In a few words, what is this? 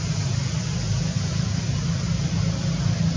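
engine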